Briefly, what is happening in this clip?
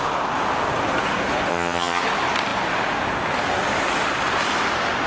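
Ice hockey game on a rink.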